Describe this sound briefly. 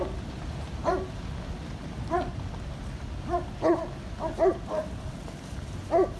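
A dog barking in short, sharp barks, about a dozen at irregular spacing, some in quick runs of two or three.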